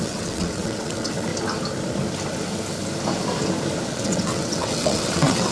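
Battered pond smelt deep-frying in a small pot of hot oil as tempura: a steady sizzle with scattered crackles.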